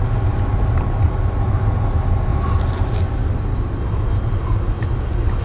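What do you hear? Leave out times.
An NAD 7175PE stereo receiver is handled and stood up on its side on a workbench.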